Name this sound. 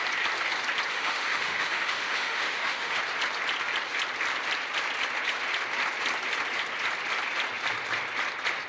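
crowd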